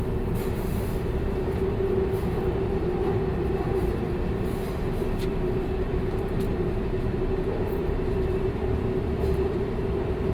Zhongzheng District, Taipei, Taiwan - In the MRT